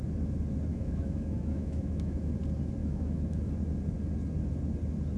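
Jet airliner cabin noise during the climb after takeoff: a steady low rumble of engines and airflow heard from inside the passenger cabin, with faint steady tones over it.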